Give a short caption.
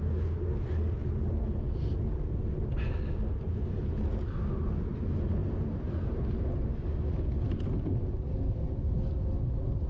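Wind rushing across the microphone while a bicycle is ridden hard off-road, with scattered clicks and rattles from the bike over rough ground.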